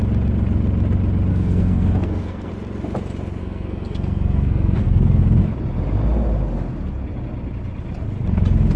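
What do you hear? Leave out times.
A Westerly Fulmar sailing yacht's inboard engine running at low revs while coming alongside a pontoon.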